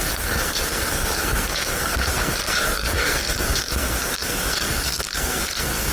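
Male silkworm moth fluttering its wings while coupled with a female in mating, giving an irregular soft crackle of small ticks and rustles over a low rumble.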